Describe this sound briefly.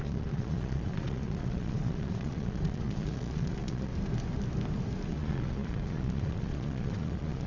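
Food sizzling on a hot griddle while egg toast is cooked: a steady hiss with scattered crackles and pops over a steady low hum.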